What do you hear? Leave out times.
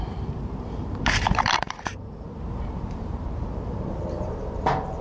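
Metal hand tools and wheel parts clinking and clattering during removal of a motorcycle's front wheel.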